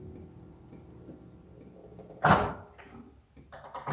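Speaker connection being swapped at the back of a running Marshall tube amp head. A faint guitar note dies away, then a sudden loud pop comes about two and a half seconds in, followed by a few light clicks near the end.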